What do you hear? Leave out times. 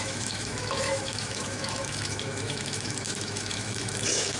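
A spatula scraping and tapping against a nonstick frying pan as nigella seeds (kalonji) are stirred in hot oil, over a light sizzle.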